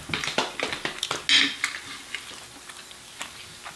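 Crispy fried chicken being pulled apart and chewed close to the microphone: a run of short crunchy clicks, the loudest about one and a half seconds in, then quieter chewing.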